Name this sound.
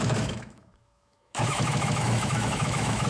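jet ski engine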